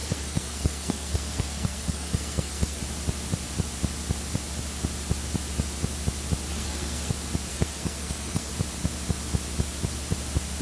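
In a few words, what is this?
hum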